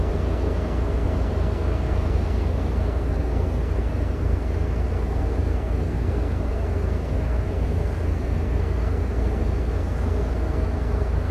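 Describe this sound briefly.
Heavy machinery running steadily: a loud low rumble with a constant, even whine above it that holds unchanged.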